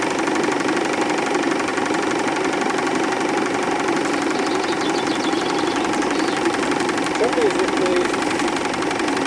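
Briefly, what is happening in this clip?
Stuart Score model steam engine running under steam.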